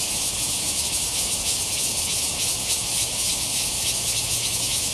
Traffic Sound, Cicadas cry
Zoom H2n MS+XY
Taipei City, Da’an District, 台北二號隧道, 17 July 2015